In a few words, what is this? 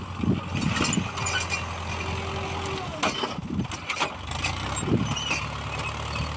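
tractor engine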